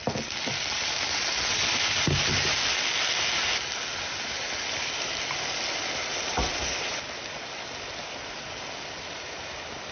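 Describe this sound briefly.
Food sizzling in a hot frying pan while it is stirred, with occasional knocks of the utensil against the pan.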